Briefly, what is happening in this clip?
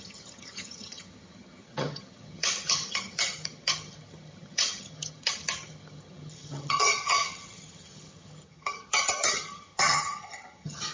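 A metal spoon clinking and scraping against a glass bowl while dates soaking in water are stirred and mashed.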